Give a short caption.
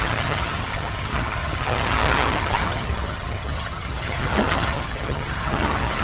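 Sea waves washing in against the shore.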